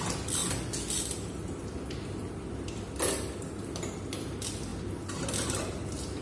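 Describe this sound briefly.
Socket ratchet wrench clicking in short, irregular bursts as it turns the flange bolts on a chilled-water line strainer.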